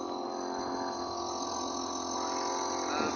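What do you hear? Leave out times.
A small canal cruiser's Chinese-made engine running steadily at low speed, a constant even drone.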